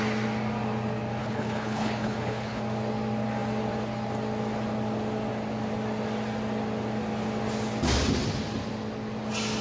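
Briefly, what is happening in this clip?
Inline hockey play with a steady low hum in the arena behind it. Faint scrapes and clatter come from sticks and skate wheels on the rink floor.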